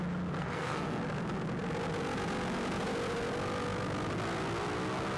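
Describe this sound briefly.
A procession of motorcycles riding past one after another, their engines running loud and overlapping, rising and falling in pitch as each bike goes by.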